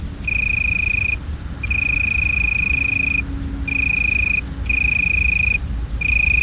Solesmeser Str., Bad Berka, Deutschland - Suburban Germany: Crickets of Summer Nights 2022-No.3
Documenting acoustic phenomena of summer nights in Germany in the year 2022.
*Binaural. Headphones recommended for spatial immersion.